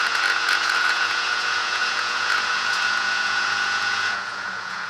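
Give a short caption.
Inside the cabin of a SEAT Ibiza SC Trophy race car at racing speed: the engine runs hard, with its pitch dropping and picking up again several times as the driver lifts and accelerates.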